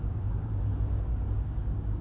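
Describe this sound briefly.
A passenger boat's engine running with a steady low rumble, over the rush of water along the hull and wind buffeting the microphone.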